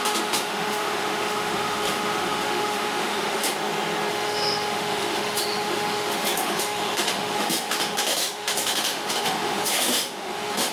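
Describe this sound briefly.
Steady electric hum of shop equipment, with scattered light clinks and knocks of metal parts and tools being handled.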